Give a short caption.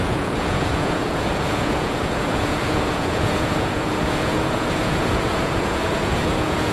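Wind rushing over the onboard camera of a Bixler 3 RC airplane in flight, with the steady hum of its electric motor and propeller underneath.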